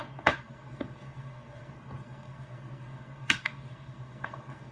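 Mini knee hockey stick and plastic puck clacking on a hardwood floor: a few sharp knocks, the loudest about half a second in and about three and a half seconds in, over a steady low hum.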